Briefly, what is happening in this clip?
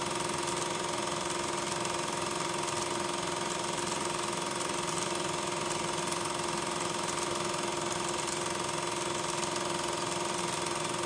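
A loud, steady mechanical drone with two constant tones, one low and one higher, over an even hiss. It does not change when the picture cuts from one train to another.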